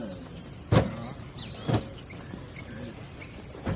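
Three dull thumps: the loudest about a second in, another a second later and a third near the end, with birds chirping.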